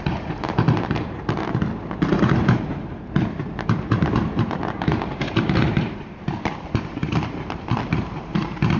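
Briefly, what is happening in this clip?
Fireworks display.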